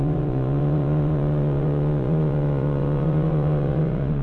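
Modified Peugeot 106 Quicksilver's engine pulling at a steady pitch, heard from inside the cabin, with road and tyre noise underneath.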